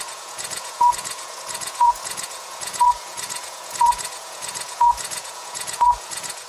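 Film-leader countdown beeps: a short, high, pure beep once a second, six in all, one for each number counting down. Under them runs a faint, steady, rhythmic clatter like a film projector running.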